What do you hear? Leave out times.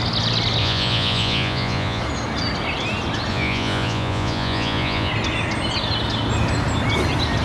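Small birds singing and calling, a mix of chirps, whistled glides and several rapid rattling trills, over steady outdoor background noise.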